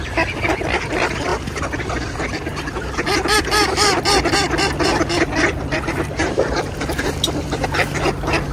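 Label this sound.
duck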